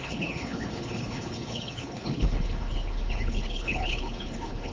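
Several small birds chirping and twittering over a steady high insect trill.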